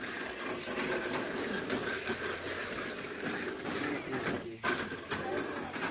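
Mini 4WD cars running a heat on a multi-lane plastic track: their small stock electric motors whine steadily amid a dense clicking clatter of the cars against the track.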